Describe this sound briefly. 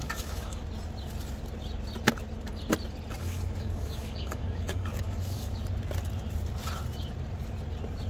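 Scattered light clicks and taps of hand work on a heat pump unit.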